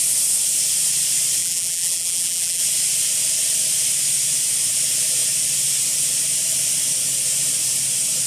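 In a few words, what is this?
pressure cooker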